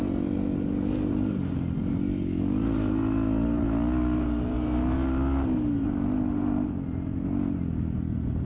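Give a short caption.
Yamaha WR155's single-cylinder four-stroke engine being ridden hard off-road, its revs rising and falling continually with the throttle, with occasional knocks and clatter from the bike.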